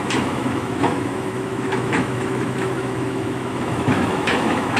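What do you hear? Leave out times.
Komatsu PC120-5 hydraulic excavator running steadily while digging, its diesel engine humming with a constant steady tone.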